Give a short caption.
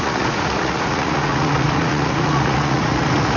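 Heavy rain falling steadily.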